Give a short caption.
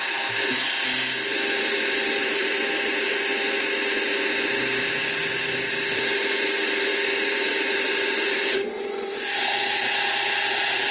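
Milling machine spindle and gear drive running steadily while a twist drill bores into a metal block under flood coolant.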